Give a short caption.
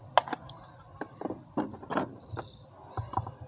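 Irregular sharp clicks and knocks of hard plastic as a Harpic bottle's nozzle is pressed and twisted against the side of another plastic bottle.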